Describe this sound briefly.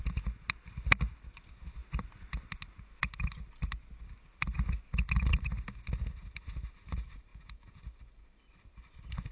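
Mountain bike riding over a bumpy dirt singletrack: an uneven low rumble of wind and jolts on the camera microphone that swells and fades, with scattered sharp clicks and rattles from the bike.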